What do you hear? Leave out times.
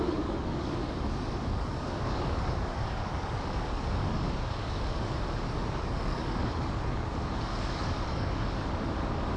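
Steady outdoor city street noise: a low, continuous rumble of road traffic.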